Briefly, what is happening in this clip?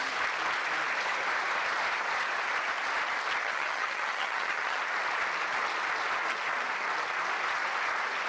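An audience applauding at the close of a talk.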